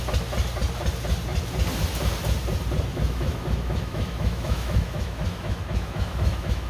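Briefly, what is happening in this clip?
Eicher tractor's diesel engine running at a steady low speed, a rapid even chugging knock.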